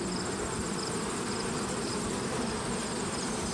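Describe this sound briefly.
Honey bees buzzing around an opened hive, a faint steady low hum.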